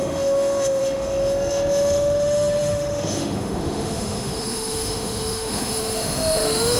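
Twin 64 mm electric ducted fans of a radio-controlled A-10 model jet whining steadily in flight overhead. The pitch drops about halfway through and climbs again near the end.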